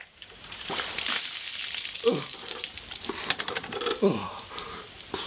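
A bucket of ice water splashing down over a man's head, followed by two short shouts that drop in pitch as the cold hits, with rain falling steadily.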